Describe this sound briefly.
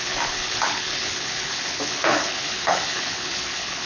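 A wooden spatula stirring cooked, chopped red amaranth leaves in a nonstick pan, over a soft steady sizzle from the still-hot pan. A few light knocks of the spatula on the pan come through.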